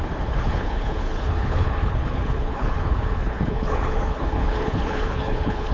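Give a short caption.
Wind rushing over the microphone of a bicycle ridden fast, mixed with tyre and drivetrain rolling noise.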